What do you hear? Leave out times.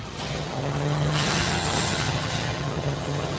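Large plastic bags rustling and crinkling as they are handled and emptied, with a continual crackle of plastic.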